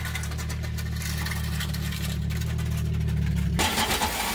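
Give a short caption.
Jeep ZJ Grand Cherokee engine running with a steady low rumble, its exhaust fallen off under the truck, over the hiss of rain.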